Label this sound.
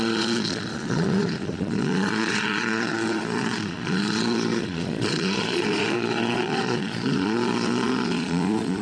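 truck engine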